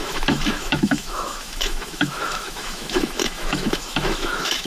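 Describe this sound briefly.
Pedal-drive kayak being pedalled, its rotary crank drive giving irregular clicks and knocks with short squeaks now and then.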